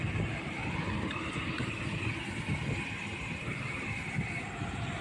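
Steady rolling noise of a bicycle ridden along a concrete road, its tyres humming on the surface and wind on the microphone, with a single small click about two seconds in.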